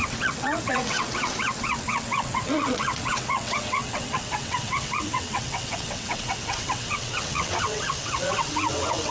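An animal's rapid, even series of short high calls, about five or six a second, running on without a break, with a few lower sliding cries among them around half a second in and again near the end.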